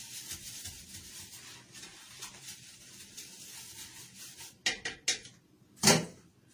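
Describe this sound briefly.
Toilet bowl being scrubbed by a gloved hand: a steady scratchy rubbing that comes and goes with the strokes.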